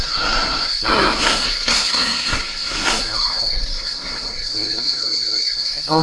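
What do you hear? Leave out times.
A steady, high-pitched chorus of insects chirring.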